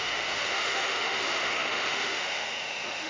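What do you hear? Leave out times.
enRoute Zion AC940 crop-spraying multicopter in flight, its rotors giving a steady hum that slowly fades as it draws away.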